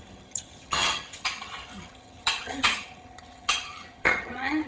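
Metal spoons clinking and scraping against plates and a serving platter as people eat, in sharp separate clinks about every second.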